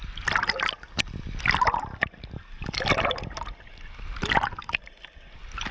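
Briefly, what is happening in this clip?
Swimming-pool water heard through a submerged camera.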